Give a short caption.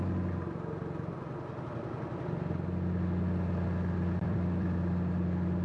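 Scania 580 V8 truck diesel engine running steadily on the road, heard from the cab, with a deep even engine note.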